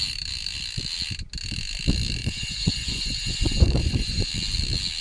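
Baitcasting reel being cranked against a hooked fish, its gears giving a rapid, uneven clicking as line is wound in. A steady high-pitched hum sounds beneath.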